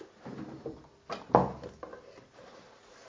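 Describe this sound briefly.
Red leather shoes being handled by hand: irregular rubbing, rustling and small taps of leather.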